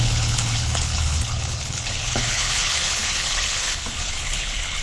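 Marinated chicken leg pieces sizzling steadily in shallow hot oil as they are laid into the frying pan, with a couple of faint taps.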